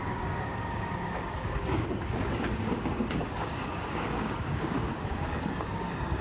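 Caterpillar 990 wheel loader's diesel engine running steadily under load, with coal pouring and rattling into a tipper trailer as the bucket dumps, and a few sharp knocks about one and a half to three and a half seconds in.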